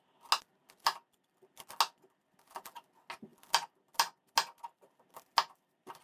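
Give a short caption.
Kitchen knife cutting broccoli florets on a wooden cutting board.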